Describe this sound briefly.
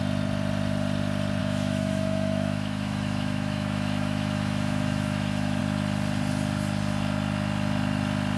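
Engine running steadily to power a hydraulic crane as it is worked.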